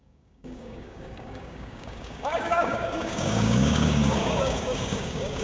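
Several people talking, with a car engine revving briefly about three and a half seconds in.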